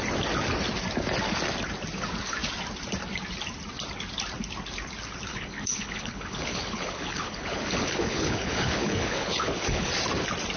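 A small stream trickling steadily, with scattered light clicks over it and one sharper click about five and a half seconds in.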